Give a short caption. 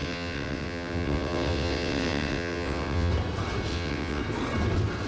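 Cars of a BNSF intermodal freight train rolling past: a steady rumble of steel wheels on rail with clickety-clack over the rail joints, and a high, wavering squeal from the wheel flanges that comes and goes.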